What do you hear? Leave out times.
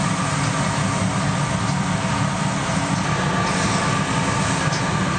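A steady low roar with a constant hum running under it, from the stall's gas-fired griddle, with a few faint clicks.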